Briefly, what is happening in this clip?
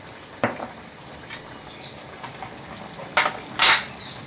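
Chicken pieces frying in a non-stick pan as a steady hiss, with a few sharp clinks of a metal utensil against the pan.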